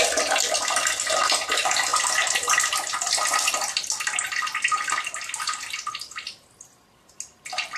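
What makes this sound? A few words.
urination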